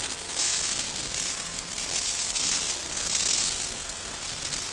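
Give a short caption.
Rain falling on an outdoor nest camera's microphone: a loud, steady hiss that brightens and dims unevenly from moment to moment.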